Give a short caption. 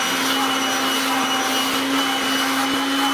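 Electric motor of a household appliance running steadily: a constant hum with a higher whine over an even rushing noise.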